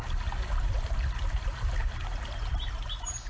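Wind buffeting the microphone outdoors, an uneven low rumble, with a few faint short chirps above it.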